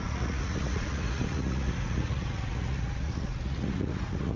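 Steady rumble and hiss of road traffic.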